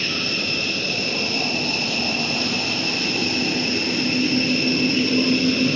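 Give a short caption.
Steady high-pitched insect chorus, two thin whining tones held throughout.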